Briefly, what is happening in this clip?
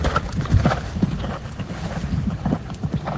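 Horse's hoofbeats at a canter on sand footing.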